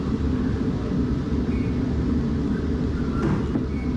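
Steady loud rumble of factory machinery, with a single faint click about three seconds in.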